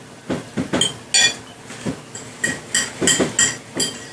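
Metal fork clinking against a dinner plate: a quick, uneven run of about a dozen ringing clinks as food is picked up off the plate, the loudest about one and a half seconds in.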